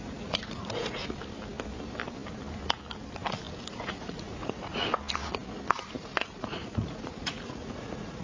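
Close-miked eating sounds: scattered sharp mouth clicks and smacks while chewing soft chocolate mousse cake, with a spoon scraping through the cake and crumbs on the plate. A louder noisy burst comes near the end.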